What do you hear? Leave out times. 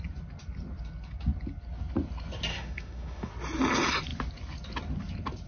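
Close-up eating sounds.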